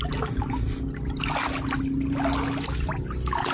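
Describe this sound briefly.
Shallow seawater splashing and trickling.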